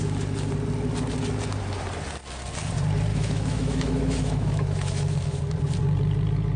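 Dodge Ram 2500 Power Wagon's Hemi V8 running at low revs through a side-exit exhaust as the truck crawls over rough ground, with a brief dip in the engine note about two and a half seconds in.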